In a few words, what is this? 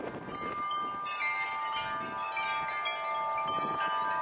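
wind chimes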